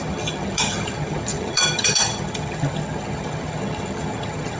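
Metal fork and spoon clinking and scraping against a ceramic plate while eating: a few sharp clinks, one about a second in and a quick cluster of the loudest ones around two seconds in.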